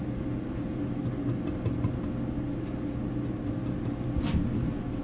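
Steady low background hum, with faint scattered ticks and a brief soft rustle about three-quarters of the way through.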